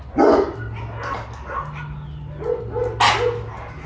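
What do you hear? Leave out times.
Dogs barking.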